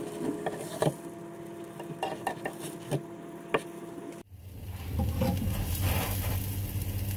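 Potato-and-cheese patties sizzling in oil in a nonstick frying pan, with sharp taps and scrapes of a slotted spatula and a fork against the pan as the patties are moved and turned. About halfway through the tapping stops and a steadier sizzle carries on.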